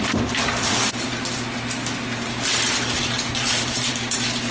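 A few knocks and rustles in the first second as a ceramic wash basin is lifted off its pedestal and set down on cardboard, then quieter rustling and small clicks of handling over a faint steady low hum.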